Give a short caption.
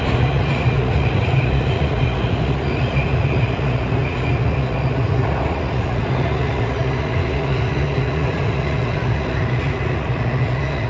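Alstom Metropolis metro train running through a tunnel, heard from inside the front car: a steady low rumble of wheels on rail.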